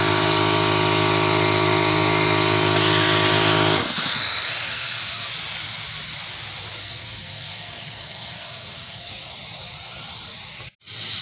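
Air compressor for a pneumatic nail gun running steadily, then shutting off suddenly about three and a half seconds in. A soft hiss follows and slowly fades, and the sound cuts out briefly near the end.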